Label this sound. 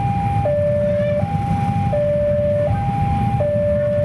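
level crossing alarm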